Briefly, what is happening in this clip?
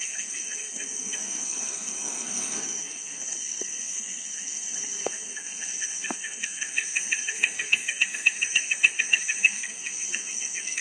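Night chorus of insects: a steady high-pitched drone with a louder, rapidly pulsed chirping that comes and goes in bouts. There are a few faint rustles and clicks of handling early on.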